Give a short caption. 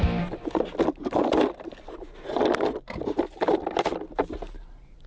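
Hands fixing firework rockets to a hollow plastic toy car: irregular bursts of rubbing and crinkling of tape and plastic, with a few sharp clicks.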